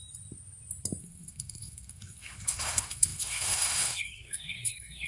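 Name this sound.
bird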